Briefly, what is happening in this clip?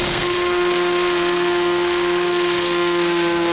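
Electric motor and propeller of a Mini Skywalker RC plane running at steady throttle.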